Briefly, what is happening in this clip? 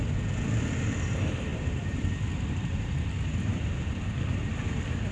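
Honda CB500's parallel-twin engine running at low speed among many other idling motorcycles: a steady low rumble.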